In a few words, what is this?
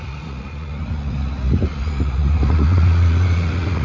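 bus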